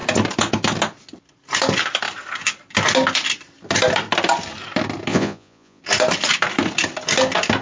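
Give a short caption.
Plastic bottle caps fired rapid-fire from a Bottleman toy blaster, clacking against plastic drink bottles that tip over and roll, with the caps clattering across a hard tabletop. The clatter comes in about seven quick bursts with short silent breaks between them.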